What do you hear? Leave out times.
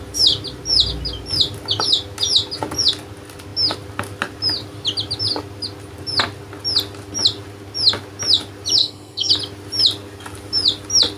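Young domestic chicks peeping: short, high cheeps that slide downward, coming in quick runs one after another. Scattered light taps and a faint steady hum sit underneath.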